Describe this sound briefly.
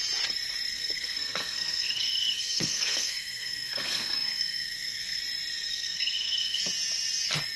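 Tropical forest insects drone steadily at two high pitches.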